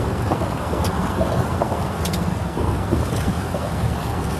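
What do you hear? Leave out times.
Wind buffeting the microphone over choppy water slapping the hull of a small boat: a steady rushing noise with an irregular low rumble.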